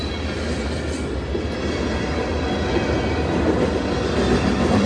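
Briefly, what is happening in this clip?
Freight train passing: steel wheels rolling on the rails in a steady rumble, with high wheel squeals coming and going many times. A string of refrigerated boxcars goes by.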